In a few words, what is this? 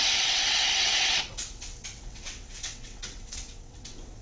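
hiss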